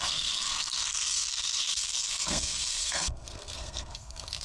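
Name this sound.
frying pan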